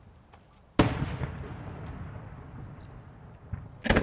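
No. 5 (about 15 cm) aerial firework shell bursting with a sudden loud boom about a second in, its rumbling echo dying away over the next two seconds. Another shell bursts with a quick double crack near the end.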